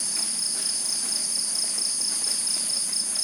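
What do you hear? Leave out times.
Night-time insect chorus of crickets: steady high trilling at several pitches at once, the lowest one pulsing very rapidly, with a few faint clicks.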